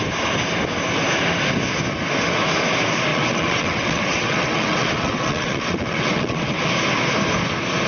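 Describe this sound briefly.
Airbus A320's twin jet engines running at taxi power as the airliner rolls along the taxiway: a steady rush with a thin high whine over it.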